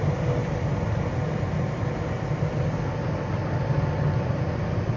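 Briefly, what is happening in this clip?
Hagedorn Extravert manure spreader unloading snow, powered by a New Holland T7250 tractor: a steady mechanical drone as the spreader grinds up ice chunks and throws the snow out.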